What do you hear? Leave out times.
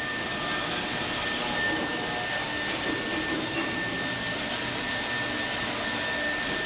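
Spindle of a 5-axis CNC router carving a block of wax with a slim bit.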